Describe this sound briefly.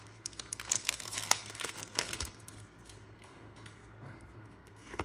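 Foil wrapper of a Pokémon booster pack being torn open and crinkled by hand.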